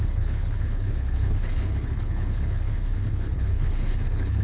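A heavy truck's engine running with a steady low rumble, heard from inside the cab, as the truck is put in gear against tires frozen to the ground.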